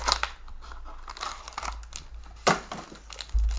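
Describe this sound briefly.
A foil trading-card pack wrapper being torn open and crinkled by hand.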